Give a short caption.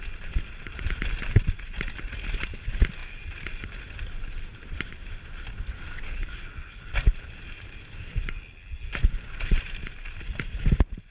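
Mountain bike rolling fast down a dirt forest trail: steady tyre and trail noise with frequent short knocks and rattles as the bike goes over bumps.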